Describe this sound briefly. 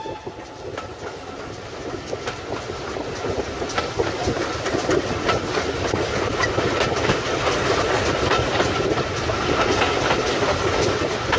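Carriage of a steam-hauled train running along the line, with wheels clicking over rail joints.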